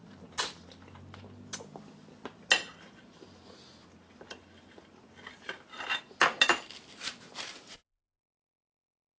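Chicken wing bones clinking on porcelain dishes as they are set down: a few spaced clinks, then a quicker run of clinks later on.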